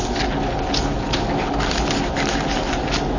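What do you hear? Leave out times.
Paper rustling as Bible pages are leafed through, a string of short irregular crackles and light scrapes over a steady background hum.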